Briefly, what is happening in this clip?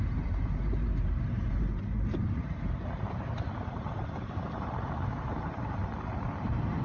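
A 1994–98 Ford Mustang's engine started by its push-button ignition.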